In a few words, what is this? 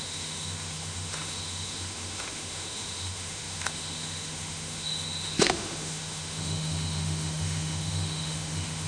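cricket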